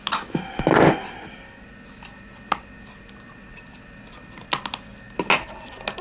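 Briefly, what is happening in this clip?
Black plastic case of a 12 V wall-plug charger being pried apart with pliers: irregular sharp cracks, snaps and clicks as the case seams give way, with short stretches of scraping between them.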